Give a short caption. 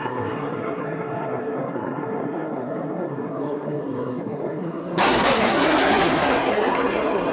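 Missile rocket motors at launch: a loud rushing noise that starts suddenly, settles to a steady rumble as the missile climbs away.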